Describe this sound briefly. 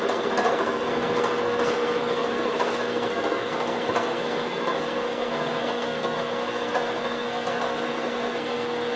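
Milling machine running a gear cutter through the teeth of a spur gear rebuilt with TIG-welded silicon bronze, coolant flowing over the cut: a steady machine hum at a constant pitch.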